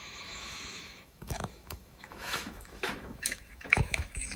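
Handling noise: a soft rush in the first second, then scattered light clicks and knocks, with a louder thump near the end.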